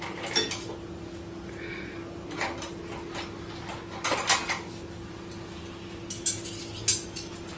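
Scattered light clinks and taps of dishes and utensils on a kitchen counter, a few at a time with pauses between, over a faint steady hum.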